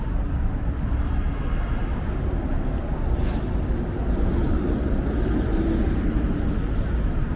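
Road traffic with a steady low rumble of vehicle engines, and a short hiss of air about three seconds in.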